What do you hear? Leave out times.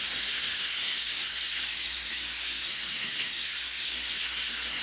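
N scale model freight train rolling along the track: a steady hiss from the small wheels and running gear on the rails.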